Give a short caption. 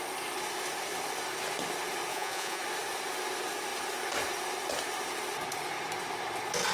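Scattered light knocks and taps, about ten of them, as pita breads are turned and lifted out of a dry nonstick pan by hand. A steady hum runs underneath.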